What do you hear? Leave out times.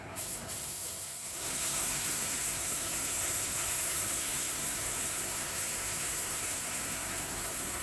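Compressed-air paint spray gun hissing as a car body is sprayed.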